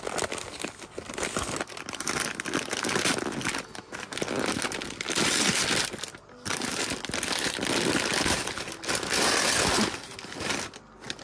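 Gift wrapping and packaging being crumpled and torn as a present is unwrapped, irregular rustling in bursts, loudest about halfway through and again near the end.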